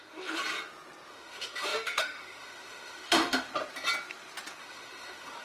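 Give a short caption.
Chicken pieces sizzling in oil in a non-stick frying pan on slow-to-medium flame, with a spatula stirring and scraping against the pan. There are a few clusters of clinks.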